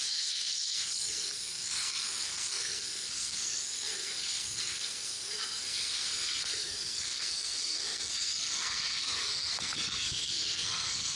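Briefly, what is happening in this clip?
A steady high hiss of insects in woodland.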